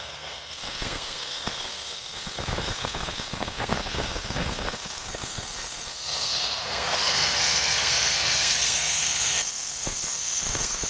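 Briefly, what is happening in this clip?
Oxy-fuel cutting torch hissing as its oxygen jet burns through 20 mm steel plate.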